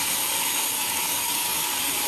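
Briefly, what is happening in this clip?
Band sawmill running.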